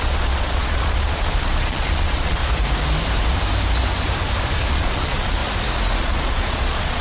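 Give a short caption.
Steady outdoor noise with a heavy low rumble: wind buffeting the camera microphone mixed with road traffic.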